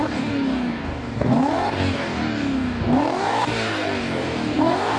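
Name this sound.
car exhaust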